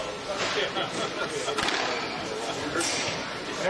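Indistinct talking of people around a squash court, with one sharp knock about two seconds in.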